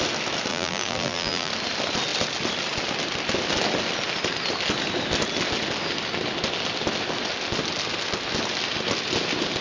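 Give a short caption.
Massed firecrackers and fireworks going off all over the city: a dense, unbroken crackle of countless rapid pops and bangs that blend into a steady roar, like heavy rain.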